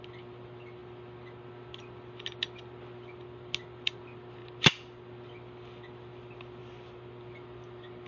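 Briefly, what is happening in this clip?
Metal clicks and snaps of a 1911-style pistol being handled and put back together.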